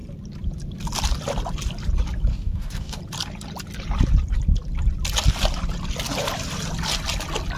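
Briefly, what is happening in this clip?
Seawater sloshing and trickling against the hull of a small fishing boat, coming in irregular splashy surges over a steady low rumble.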